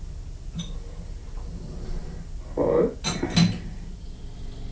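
Metal clinks of a chuck key working the jaws of a four-jaw lathe chuck as a gear is adjusted to run true, with a sharp pair of clicks a little past halfway.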